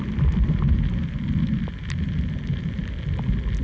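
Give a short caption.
Underwater sound picked up by a camera held below the surface while snorkeling: a steady muffled rumble of moving water, with scattered sharp clicks and pops.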